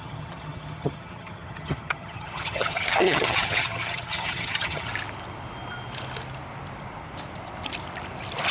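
A hooked largemouth bass thrashing at the surface beside the boat, with faint water sloshing and splashing. A low steady hum runs until about six and a half seconds in, and a brief vocal exclamation comes about three seconds in.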